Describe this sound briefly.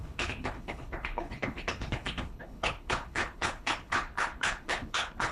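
Hands drumming on a seated person's shoulders and upper back in percussion (tapotement) massage. It starts with one low thump and a run of quick, lighter taps.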